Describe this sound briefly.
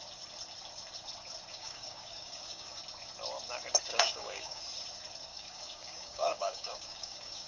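Steady running water from a backyard pond, with a few sharp knocks of handling over it.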